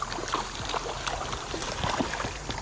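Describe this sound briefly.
Steady flow of a swollen creek with scattered small clicks and splashes.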